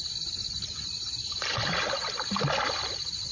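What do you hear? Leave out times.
A hooked fish splashing and thrashing at the water's surface while it is played on a long pole, in separate bursts.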